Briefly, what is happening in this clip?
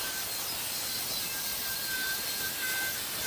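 Handheld electric stone-cutting saw cutting through a black granite countertop slab.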